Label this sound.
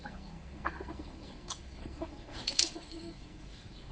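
scraping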